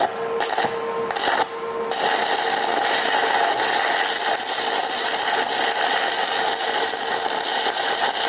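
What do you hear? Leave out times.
Stick welding arc on a steel I-beam.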